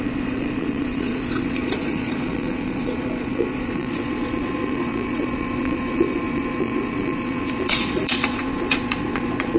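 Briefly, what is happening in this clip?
Aquarium pump humming steadily.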